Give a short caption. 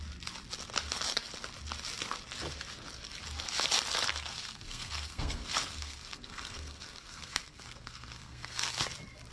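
Plastic bubble wrap crinkling and crackling in irregular bursts as it is handled and unwrapped by hand.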